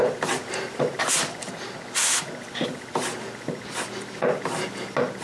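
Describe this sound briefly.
A steel plane iron, its back held flat, pulled again and again along a leather strop charged with green honing compound.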